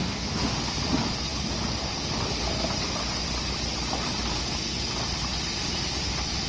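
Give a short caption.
Hyundai 215 hydraulic excavator's diesel engine running steadily while it works.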